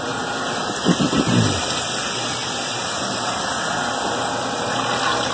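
Steady rush of water running through a Follett ice machine's reservoir and drain during a plain-water rinse of cleaning chemicals.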